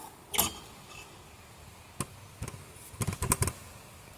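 Small metal drum-brake parts and tools clicking and clinking as they are handled: a sharp click about half a second in, another about two seconds in, then a quick run of clicks.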